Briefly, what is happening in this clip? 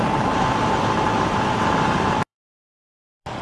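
Yamaha Sniper 150 single-cylinder motorcycle engine running at a steady cruise, mixed with wind noise on the rider's microphone.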